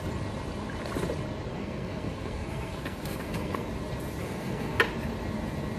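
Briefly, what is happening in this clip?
A metal frame hauled out of the canal on a magnet line, with light dripping and splashing over a steady low background rumble.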